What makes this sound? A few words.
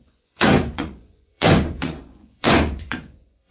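hammer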